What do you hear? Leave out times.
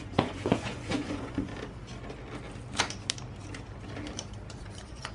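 Hands working a motorcycle's radiator cap loose under the pulled-back fuel tank.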